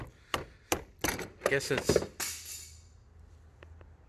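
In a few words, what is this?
screwdriver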